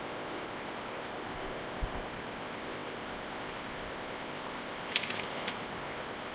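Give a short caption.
Shallow river rushing over rocks in a steady wash of water noise.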